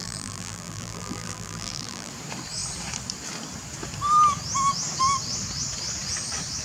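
Birds calling outdoors: three short hooting notes in the middle, over a run of quick, high-pitched chirps and a steady low background hiss.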